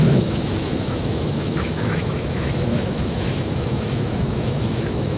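Steady high-pitched drone of insects, with a second, slightly higher layer that drops out about two seconds in.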